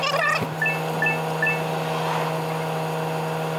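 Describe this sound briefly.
Tow truck running with a steady low mechanical hum.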